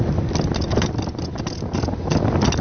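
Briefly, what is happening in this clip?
Bicycle being ridden along a paved path.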